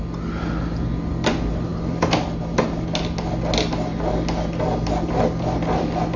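A finger rubbing and scratching across the dust-clogged plastic filter screen of a window air conditioner, with light clicks and scrapes scattered through, over a steady low hum.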